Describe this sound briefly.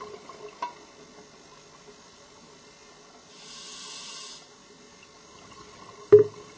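Scuba diver breathing through a regulator underwater.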